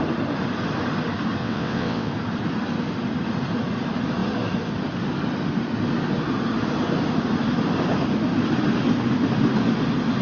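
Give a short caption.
Florida East Coast Railway freight train's autorack and intermodal cars rolling steadily past: continuous noise of steel wheels on rail.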